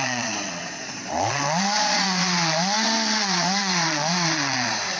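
Stihl MS 250 two-stroke chainsaw with a short bar cutting a thick log: the engine drops back over the first second, then revs up sharply and holds high with several small dips in pitch as it works through the wood, easing off near the end.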